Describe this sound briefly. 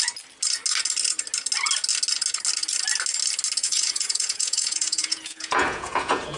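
Ring spanner working the silencer mounting bolt loose: a quick, irregular string of small metallic clicks and clinks as the steel spanner turns and shifts on the bolt and bracket.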